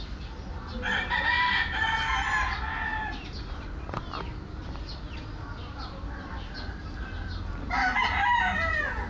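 Two long, high-pitched animal calls, one about a second in lasting about two seconds, the other near the end, falling in pitch as it finishes.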